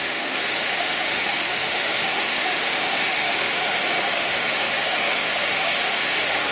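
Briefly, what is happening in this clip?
Jungle insects, likely cicadas, droning steadily.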